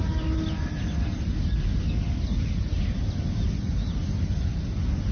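Steady low background rumble with faint, scattered bird chirps, and a faint steady tone that stops about a second in.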